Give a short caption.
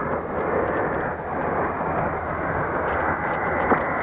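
Drake R8A shortwave receiver putting out a steady, muffled hiss of static on 17680 kHz. The station's carrier is still on the air, with no programme on it after sign-off.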